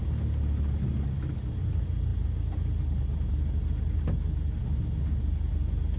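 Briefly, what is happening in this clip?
Mitsubishi L300 pickup's engine running under a light load, heard from inside the cab as it drives slowly over a rough, wet dirt track.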